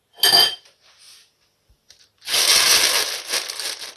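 Kitchen handling noise: a short sharp clatter about half a second in, then a crinkling, tearing rustle lasting nearly two seconds.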